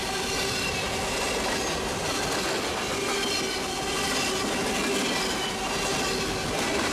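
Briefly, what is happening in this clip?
Empty coal hopper cars rolling past at trackside: a steady rumble of steel wheels on rail with a rhythmic clickety-clack and a steady whine.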